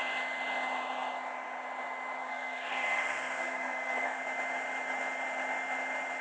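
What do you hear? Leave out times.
Handheld hair dryer running: a continuous rush of blown air with a steady whine from its fan motor.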